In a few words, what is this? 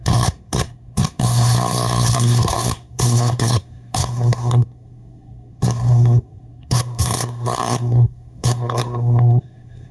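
electric arc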